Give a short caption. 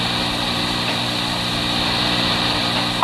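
Steady hiss and low hum of a 1983 police radio dispatch tape recording during a gap between transmissions.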